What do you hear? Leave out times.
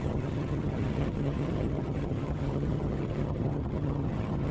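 Heavy surf from a strong swell breaking steadily against a rocky shore, with wind buffeting the microphone.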